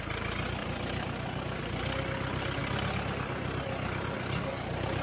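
A tractor's diesel engine running steadily as the tractor drives along, with a steady high-pitched whine running over it.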